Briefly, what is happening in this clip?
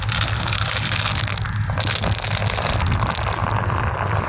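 Glass marbles rolling down a channel in dry, packed sand, giving a steady gritty crackle with small clicks.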